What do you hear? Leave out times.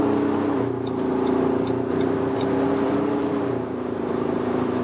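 Ford Ranger Raptor's 2.0-litre bi-turbo diesel engine pulling hard under motorway acceleration from about 70 km/h, heard from inside the cabin.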